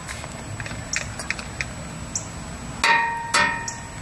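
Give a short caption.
Hand grease gun being worked on a driveshaft universal joint's grease fitting: scattered small clicks.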